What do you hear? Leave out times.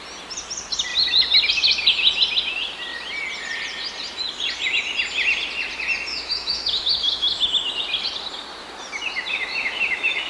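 Small birds chirping in a dense chorus of rapid, overlapping high trills.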